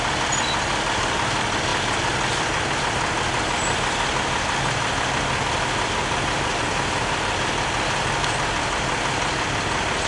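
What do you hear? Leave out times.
Heavy truck engine running steadily under load, a continuous low rumble.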